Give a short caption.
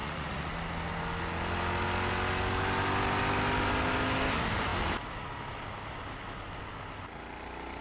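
Motorcycle engine accelerating.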